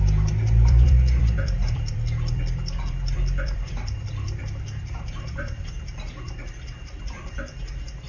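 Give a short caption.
Drocourt carriage clock ticking with fast, even beats, its back door open.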